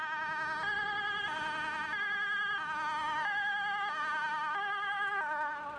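Fire engine's two-tone siren alternating between a high and a low note about every two-thirds of a second, with the truck's engine running underneath. The truck draws close and passes right by near the end.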